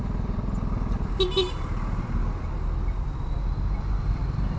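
Motorcycle engine running with a steady low rumble while riding in traffic. A brief vehicle horn toot sounds about one and a half seconds in.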